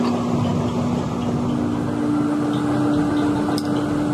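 Steady machine hum with a droning low tone that steps a little higher about two seconds in, and a light click near the end.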